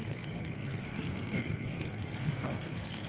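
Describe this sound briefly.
Steady high-pitched insect trill, buzzing on without a break, over a low steady rumble.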